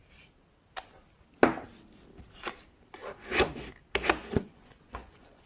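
Nail polish being worked across a steel nail-stamping plate: about six short rasping scrapes, with a few light knocks on the metal, loudest around the middle.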